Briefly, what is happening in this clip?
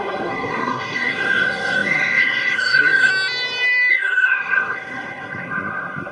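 Several fire trucks' two-tone sirens sounding together out of step, growing louder as the convoy approaches, with diesel truck engines rumbling underneath.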